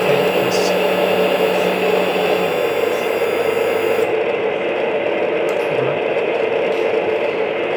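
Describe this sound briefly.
Hydraulic pump of an RC hydraulic excavator running steadily, a constant mechanical hum.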